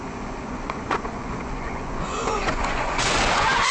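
Car interior on a dashcam: steady engine and road noise. About three seconds in, a sudden loud burst of noise breaks in with a wavering high-pitched sound over it.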